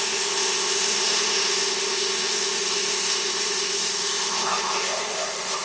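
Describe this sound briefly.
Hand-held electric rotary polisher running steadily on aluminium checker plate, with the lorry's engine idling underneath, played back sped up.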